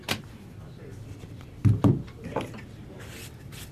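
Tabletop handling noise: a sharp click about a third of a second in, then a pair of knocks, the loudest sounds, about two seconds in, with a faint softer sound just after.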